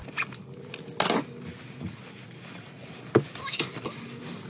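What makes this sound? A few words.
clothing rustle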